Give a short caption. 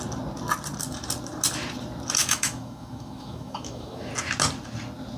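Scattered small metallic clicks and taps as steel tweezers work loose the gold antenna-connector nut on a Radtel handheld radio's top panel.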